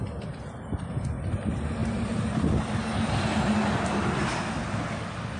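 Semi-trailer tipper truck driving past close by: its diesel engine drones and its tyres rumble, building to a peak about three to four seconds in, with a single knock just before, then fading as it pulls away.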